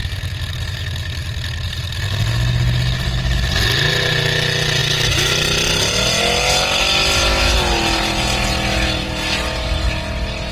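Modified mud-racing truck's engine revving hard through a mud pit, with tyres churning mud loudest about three and a half seconds in. The engine pitch climbs for a couple of seconds, then fades as the truck pulls away.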